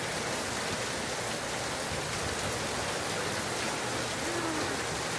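Heavy wind-driven monsoon downpour: a steady, dense hiss of rain pouring down and pelting the ground and surroundings.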